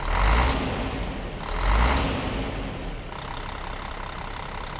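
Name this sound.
bus engine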